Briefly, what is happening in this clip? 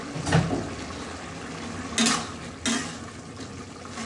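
Metal spatula stirring and scraping a thick mushroom and potato curry around a metal kadai, with about four louder scrapes against the pan at uneven intervals.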